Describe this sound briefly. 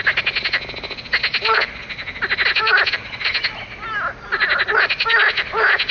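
A chorus of green water frogs calling: overlapping bursts of rapid, rattling croaks follow one another with short gaps throughout.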